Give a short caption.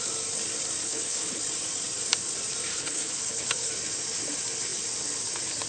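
Small four-wheel model diesel locomotive running along its track: a faint steady motor hum under an even hiss.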